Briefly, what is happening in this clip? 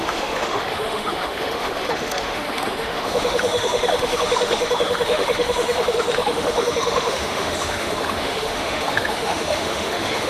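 Rushing water of a waterfall and rocky stream, a steady hiss.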